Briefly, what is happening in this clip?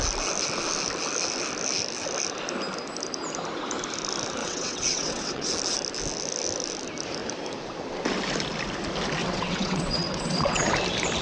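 River water running and splashing, with scattered small knocks and bumps of gear and handling.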